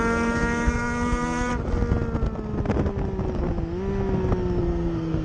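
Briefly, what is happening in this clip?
Triumph Street Triple's three-cylinder engine heard on board, revs climbing hard through several quick upshifts.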